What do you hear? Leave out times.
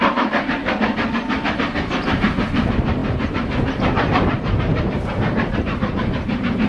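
GWR Manor class 4-6-0 steam locomotive No. 7827 Lydham Manor, a two-cylinder engine, working hard up a gradient with a heavily loaded train, its exhaust barking in a steady, even beat.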